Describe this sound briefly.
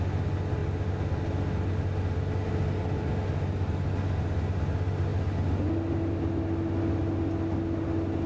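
Steady engine and road noise heard from inside a vehicle cruising at highway speed.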